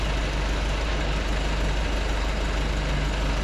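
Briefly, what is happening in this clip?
Nissan Cabstar truck's diesel engine running steadily, powering the hydraulics of its Multitel truck-mounted boom lift as the boom is raised and swung.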